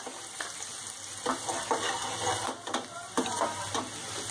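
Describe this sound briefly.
Chopped onions and turmeric sizzling in hot oil in a wok, stirred with a spatula that scrapes and taps against the pan at an irregular pace.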